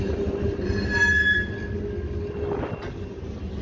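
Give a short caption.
Freight cars rolling past on the rails: a steady low rumble of wheels on track.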